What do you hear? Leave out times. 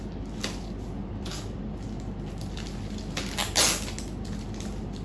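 Plastic packaging crinkling and crackling in short, sharp bursts as a box of dates is cut open with scissors and its plastic wrap pulled off.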